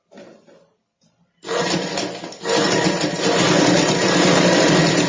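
Black domestic straight-stitch sewing machine running a seam through the cotton blouse fabric, starting about one and a half seconds in after some faint fabric handling, pausing briefly, then running on steadily with a rapid even rhythm.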